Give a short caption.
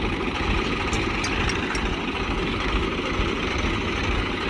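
Farm tractor diesel engines idling steadily, with no revving.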